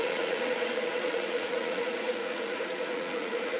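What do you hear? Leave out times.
Metal lathe running steadily under power while a carbide-insert tool takes a clean-up cut along a worn steel shaft, a steady hum with a clear whine.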